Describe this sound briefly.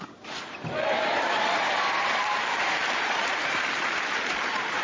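Tennis rally on clay: a serve.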